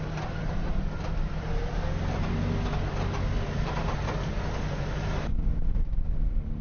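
Jeep engine running at crawling speed over slickrock, heard close from the vehicle with frequent clicks and knocks from the body and tyres on rock. About five and a half seconds in it cuts abruptly to a duller, steady low rumble.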